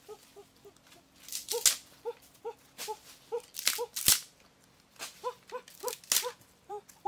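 Puppy whimpering in a long string of short, high whines, two or three a second. A few loud sharp clacks cut in, about one and a half, four and six seconds in.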